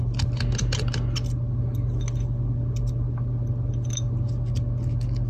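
Small sharp metal clicks of a precision screwdriver working tiny screws out of an iPhone 8's internal brackets: a quick run of clicks about half a second in, then a few single clicks later, over a steady low hum.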